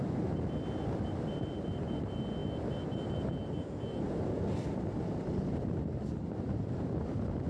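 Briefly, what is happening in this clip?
Heavy wind buffeting the microphone on a motorcycle at speed, over the running of the Hero Xtreme 160R's single-cylinder engine and road noise.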